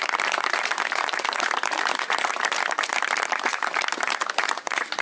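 Audience applauding: steady, dense hand-clapping.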